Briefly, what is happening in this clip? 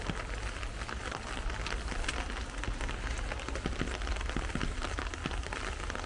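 Light rain pattering and dripping, a steady hiss with many small drops and a few sharper ticks.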